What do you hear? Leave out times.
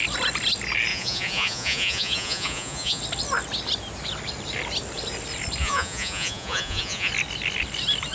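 Pondside evening chorus: many birds chirping and calling, with frogs calling among them, over a thin, high trill that keeps starting and stopping.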